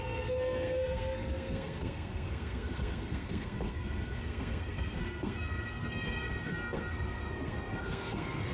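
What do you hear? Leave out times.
Train running past a station platform.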